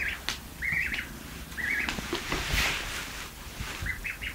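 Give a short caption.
Grey kitten giving short, high-pitched squeaky mews in quick runs of two to four, repeated several times, with a few light scratches and rustles.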